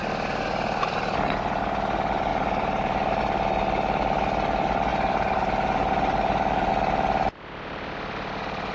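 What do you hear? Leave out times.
An engine runs with a steady droning hum. The sound breaks off abruptly and resumes several times, where the footage is cut.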